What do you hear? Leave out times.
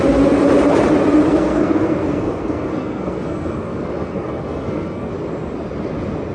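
A metro train pulling out of the station.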